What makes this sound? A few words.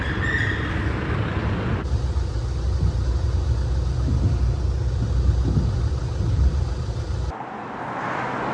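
traffic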